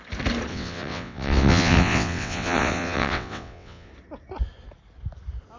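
Mountain bike rolling down a bare rock slab and passing close by: knobby tyres on rock, loudest about one and a half seconds in, then fading away, with a few faint clicks near the end.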